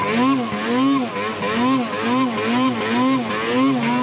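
Snowmobile engine revving up and down over and over as the rider works the throttle while riding through snow, the pitch rising and falling about twice a second.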